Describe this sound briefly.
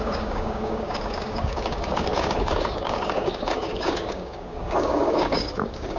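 Lectric XP fat-tyre e-bike ridden over a rough dirt trail.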